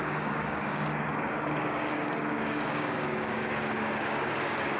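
Police helicopter flying overhead, its rotor and engine making a steady pulsing drone.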